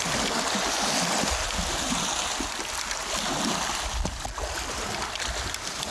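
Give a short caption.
Gusty wind and choppy waves on a reservoir, heard as a steady rushing noise, with the wind buffeting the microphone in uneven low rumbles.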